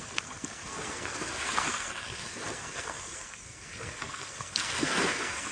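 Shallow water sloshing and splashing around a wader's hands and legs as an undersize snapper is released into it, with a stronger rush of splashing about five seconds in.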